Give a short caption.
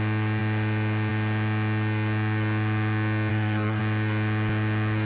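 Model airplane's motor and propeller running at a steady pitch, heard very close and loud from a camera mounted on the plane itself.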